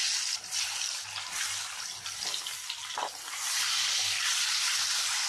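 Par-boiled small potatoes dropped into hot oil in a kadai: a sudden loud sizzle that keeps frying, swelling again about three and a half seconds in as a wooden spatula stirs them, with a few light knocks.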